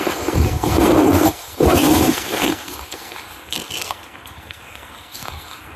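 Black bear cub eating a coconut macaroon: two loud bursts of chewing and mouth noise about a second and one and a half seconds in, then a few faint smacks.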